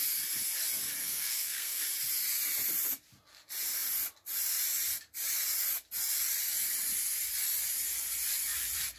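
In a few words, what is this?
spray can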